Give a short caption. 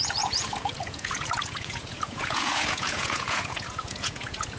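Muddy water splashing and dribbling as a swamp eel on a hook line is hauled out and thrashes at the surface.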